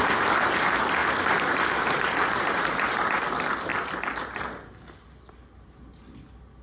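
Audience clapping, which dies away about four and a half seconds in and leaves faint room noise with a few small knocks.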